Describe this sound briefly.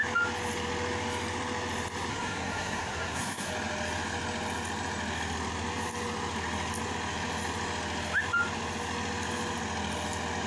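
Tractor engine running steadily, with a constant drone.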